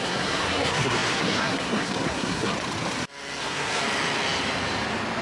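City street ambience: steady traffic noise with murmuring passers-by. The sound cuts out abruptly for a moment about three seconds in, then picks up again.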